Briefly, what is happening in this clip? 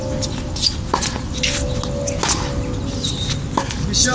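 Tennis ball hit back and forth with rackets in a baseline rally on a hard court.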